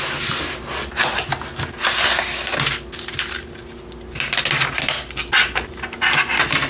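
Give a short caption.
Plastic and cardboard packaging of a boxed N scale model freight car being handled.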